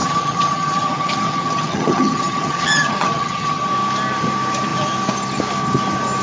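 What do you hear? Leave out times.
Mini excavator's diesel engine running steadily, with scattered knocks and clatter.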